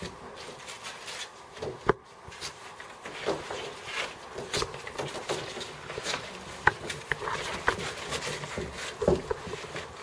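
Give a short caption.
Handling noise from the straps of a CT-6 leg traction splint being pulled and fastened.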